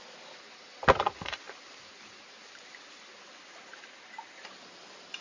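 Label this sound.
knocking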